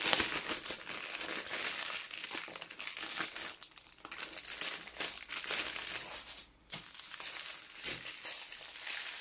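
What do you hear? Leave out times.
Plastic packaging crinkling and crackling irregularly as a wrapped strip of small bags of diamond-painting drills is handled and turned over in the hands.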